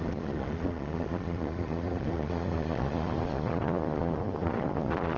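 Motorcycle engine running steadily while riding, with wind rushing over the microphone that gusts louder near the end.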